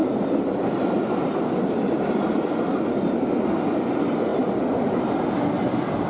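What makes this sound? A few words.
steam train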